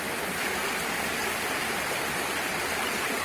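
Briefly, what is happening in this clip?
Shallow, rocky creek flowing over stones and small riffles: a steady, even rush of water.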